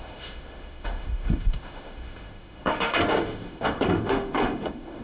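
Sheet-metal oven top panel knocked into place a couple of times, then a hand screwdriver driving a screw into the panel with short, irregular metallic scraping and rattling strokes for a couple of seconds.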